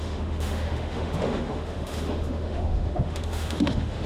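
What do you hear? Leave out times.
Steady low rumble and water noise around a drifting small aluminium fishing boat.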